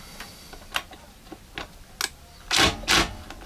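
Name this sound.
cordless driver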